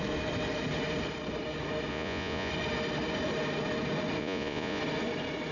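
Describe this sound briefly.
Class 37 diesel-electric locomotive's English Electric V12 diesel engine, growing louder as it approaches and passes beneath with a heavy rumble. The train's coaches follow, rolling past with wheel noise and a steady whine of several tones.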